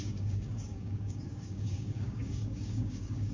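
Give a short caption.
Soft, intermittent rustling and scraping as hands rub salt into raw pork pieces in a plastic basket, salting the meat for curing, over a steady low hum.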